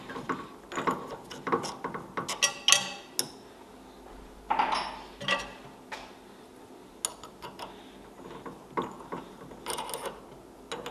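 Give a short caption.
Metal clicks and clinks of a chuck key and drill bit being worked in a drill press's keyed chuck as the bit is changed.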